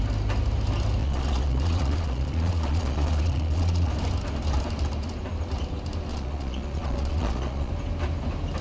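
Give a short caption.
Scania OmniCity bus heard from inside while under way.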